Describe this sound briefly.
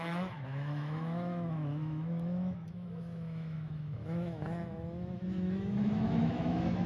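Rally car engine revving hard, its pitch rising and falling with gear changes and throttle through the corners.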